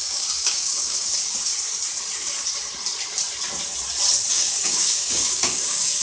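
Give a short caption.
Chopped onion and spring onions sizzling in hot oil in a non-stick wok on high flame, with a steady hiss and occasional scrapes and taps of a wooden spatula stirring them.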